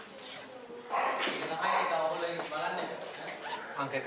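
A man speaking, after a quieter first second.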